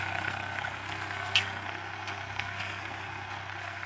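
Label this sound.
tractor engine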